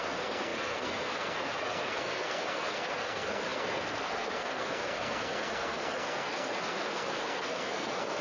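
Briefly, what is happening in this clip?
Muddy flash-flood debris flow rushing across a road: a steady, loud rush of moving water and mud.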